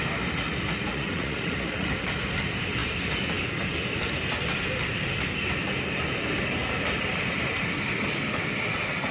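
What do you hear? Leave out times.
A pair of English Electric Class 50 diesel locomotives with their 16-cylinder engines passing slowly at the head of a train.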